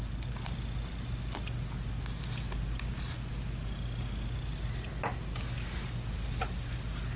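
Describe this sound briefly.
Scattered small, sharp clicks and taps, irregularly spaced, as diamond-painting drills are handled and pressed onto the canvas, over a faint steady hum.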